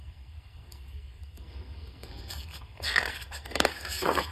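Paper rustling as a picture book's page is turned: a few short, soft swishes about three seconds in, over a faint steady hum.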